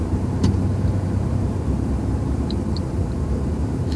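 Steady low rumble of a car's cabin while it waits in traffic, engine idling and other cars passing outside. A single click sounds about half a second in, and two faint ticks come near the end.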